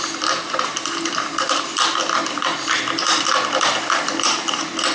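Socket wrench turning the crankshaft pulley's central bolt on a Ford Zetec engine, giving light, irregular metallic clicking as the bolt is run in.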